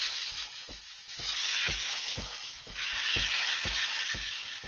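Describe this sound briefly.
Wagner 915 steam cleaner's jet nozzle hissing as it blasts steam over an engine bay.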